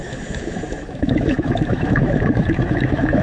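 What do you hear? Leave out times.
Scuba regulator breathing underwater: a short high hiss on each inhale.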